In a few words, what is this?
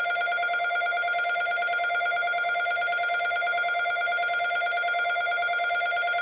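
departure bell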